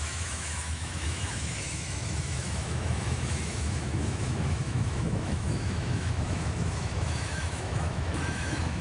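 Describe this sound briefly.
Loaded covered hopper cars of a grain unit train rolling past close by: a steady rumble of steel wheels on rail, with high-pitched wheel squeal over it.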